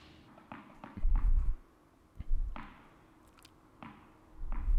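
Tennis ball on an indoor court: a series of sharp pops from the ball bouncing and being struck by rackets, broken by dull low thumps, the loudest about a second in and a longer one near the end.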